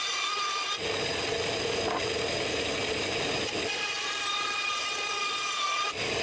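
Band saw running and cutting a curve through a plywood sheet, a steady motor whine with the blade's rasp, shifting abruptly about a second in and again near the end.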